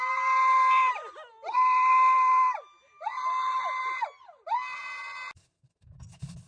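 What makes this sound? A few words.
scream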